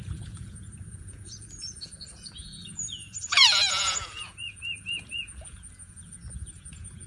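Wild birds calling: short runs of quick repeated chirps, about five a second, and one loud falling squeal about three seconds in, over a low rumble and a steady high whine.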